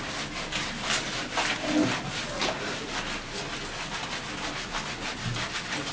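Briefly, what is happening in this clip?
Hands rubbing and scrubbing a German shepherd's wet coat, a run of quick, irregular scratchy rubbing strokes as the fur is worked through.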